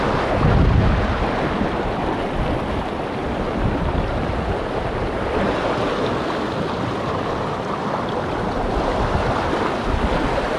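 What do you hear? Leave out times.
River rapids rushing between boulders.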